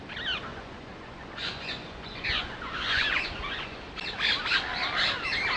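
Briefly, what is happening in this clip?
Birds chirping and calling in many short, quick notes that come in bunches with brief pauses between them.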